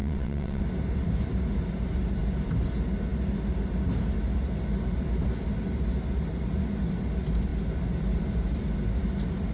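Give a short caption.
Steady low rumble inside the cabin of a Boeing 737-800 taxiing before takeoff, its CFM56 turbofans at low taxi power.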